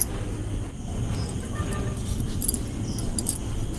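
Wheat-flour roti dough being pressed flat and rolled out with a wooden rolling pin on a marble board: a soft rolling rumble. Light clinks of glass bangles come in small clusters in the second half.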